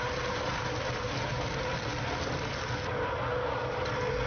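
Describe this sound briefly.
A large engine running steadily, with a constant whine over it.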